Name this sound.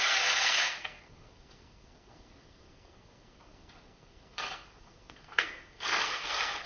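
ratchet wrench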